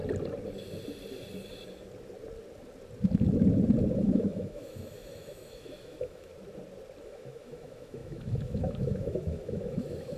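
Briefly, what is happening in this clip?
Underwater sound picked up through an underwater camera.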